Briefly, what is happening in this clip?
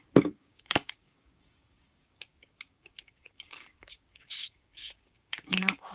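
Small pump-spray bottles of Distress Spray Stain misting in several short separate sprays.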